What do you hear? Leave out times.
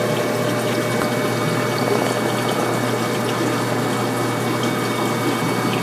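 Steady bubbling of water from an aquarium air stone aerating a fry tub, with a low steady hum underneath.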